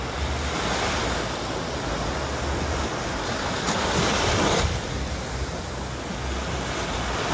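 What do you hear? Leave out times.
Small waves breaking and washing up a sandy beach.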